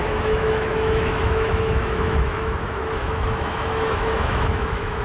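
Airbus A380's four Rolls-Royce Trent 970 turbofan engines on the take-off roll: a loud, steady roar with one steady mid-pitched tone held in it.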